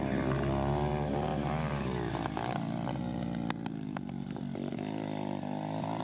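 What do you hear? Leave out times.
Piranha 125 single-cylinder four-stroke pit bike engine on a trike, revving up and down as it is ridden around a dirt track, with repeated rises and falls in pitch. The rider judges that its carburettor definitely needs to be jetted.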